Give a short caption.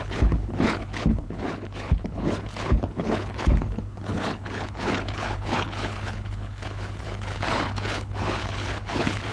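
Wet squelching and crackling of soap foam as hands squeeze a soapy IKEA mesh loofah in a tub of foamy water.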